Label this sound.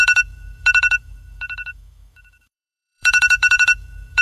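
telephone ring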